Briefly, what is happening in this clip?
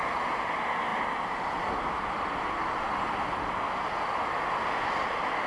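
Boeing 747-400 freighter on final approach, its four jet engines making a steady, loud rushing noise.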